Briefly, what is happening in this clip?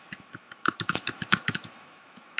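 Typing on a computer keyboard: quick runs of fairly quiet key clicks entering an email address.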